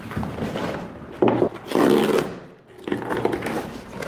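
A small cardboard carton being handled and opened by hand: scraping, rustling and crinkling of the cardboard packaging, in two spells from about one and a half seconds in.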